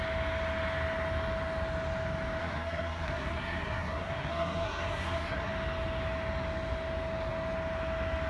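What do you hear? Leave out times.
Korean Air airliner's jet noise, steady, with a high whine held at one pitch throughout.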